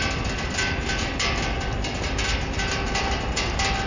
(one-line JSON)
{"title": "La Rochelle, France - Its raining", "date": "2018-05-26 09:20:00", "description": "A constant rain is falling on La Rochelle this morning. Drops make percussive sounds on a metallic bench.", "latitude": "46.15", "longitude": "-1.17", "timezone": "Europe/Paris"}